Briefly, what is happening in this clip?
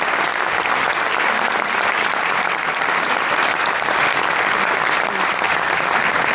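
Concert audience applauding: dense, steady clapping that carries on throughout.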